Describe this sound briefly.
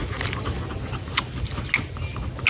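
Field ambience: a faint, steady, high insect drone, with about eight sharp, very short chirps or clicks at irregular intervals.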